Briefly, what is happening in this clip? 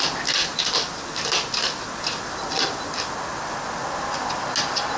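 Red fox eating from a bowl: faint, irregular crunching and clicking chews that come in clusters with short gaps.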